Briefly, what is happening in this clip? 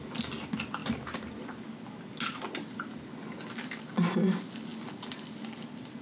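Close-miked chewing of crispy fried chicken wings: soft crunches and wet mouth clicks.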